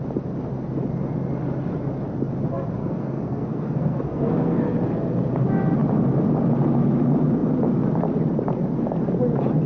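City street traffic ambience, a steady rush of noise that grows louder about four seconds in, with faint voices under it.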